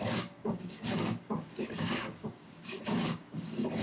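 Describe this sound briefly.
A hand plane, a Stanley No. 4 smoothing plane, taking short strokes along the edge of figured curly maple.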